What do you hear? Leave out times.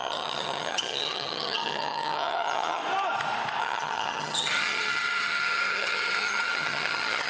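Indoor football match in a reverberant sports hall: the ball bouncing and being kicked on the hard court floor, with players and spectators shouting throughout.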